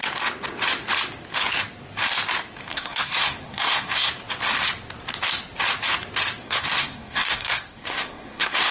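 Cube4You 3x3x7 cuboid twisty puzzle being scrambled: its plastic layers turned quickly by hand, a rapid, irregular run of sharp clicks and clacks.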